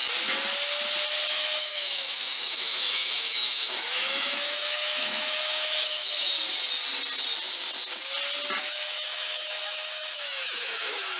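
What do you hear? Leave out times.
Mini angle grinder cutting through the metal guard collar of a small gas cylinder. The motor's whine sags each time the disc bites into the metal, over a constant high grinding hiss.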